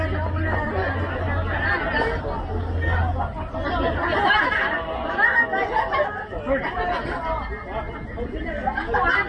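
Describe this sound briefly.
Indistinct chatter of several voices talking over one another, continuing throughout.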